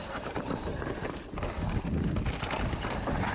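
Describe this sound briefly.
Commencal Meta Power 29 electric mountain bike descending a rough dirt-and-stone trail: tyres rolling over dirt and stones, with frequent knocks and rattles from the bike over bumps, over a constant low rumble.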